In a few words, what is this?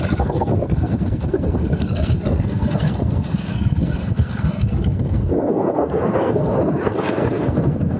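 wind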